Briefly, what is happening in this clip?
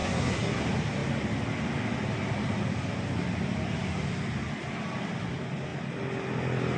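Homemade carpet spin dryer made from a used barrel.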